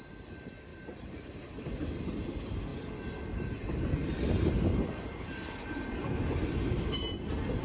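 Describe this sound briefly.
Double-stack intermodal well cars of a freight train rolling past.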